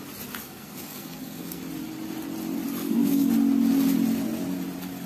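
A motor vehicle's engine passing by, growing louder to its peak about three and a half seconds in and then fading.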